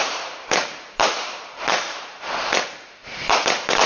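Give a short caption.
Consumer aerial fireworks bursting overhead: a rapid, irregular series of sharp bangs, about a dozen in all, some in quick pairs, each fading out briefly before the next.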